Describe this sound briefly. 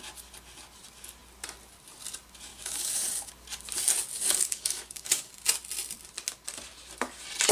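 Blue painter's tape being peeled off a foam float in short, irregular rips, with crinkling as the strips are handled.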